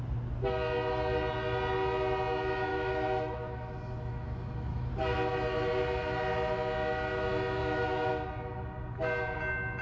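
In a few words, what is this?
train horn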